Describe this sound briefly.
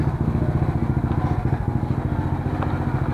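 Suzuki Smash's single-cylinder four-stroke engine idling steadily through an Exos R5i aftermarket exhaust, an even, fast putter with a quiet pipe note.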